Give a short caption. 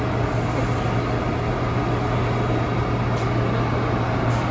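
New York City subway train running: a loud, steady rumble with a constant low hum underneath.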